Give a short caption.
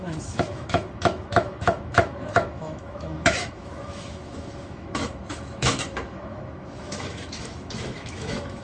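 Strips of young papaya being washed by hand in a bowl of water: water sloshing and splashing.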